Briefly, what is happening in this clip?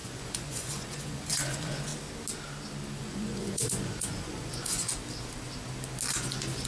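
Small sharp paper clicks and ticks, scattered irregularly, from backing papers being peeled off foam adhesive dimensionals by hand.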